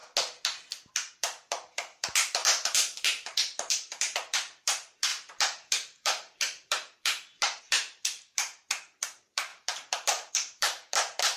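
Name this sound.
clapping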